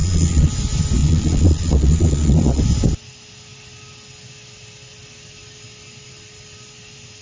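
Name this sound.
furnace fan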